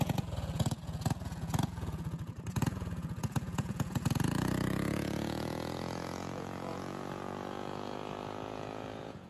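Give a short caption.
Small single-cylinder four-stroke minibike engine running loud and uneven close by, with many sharp pops.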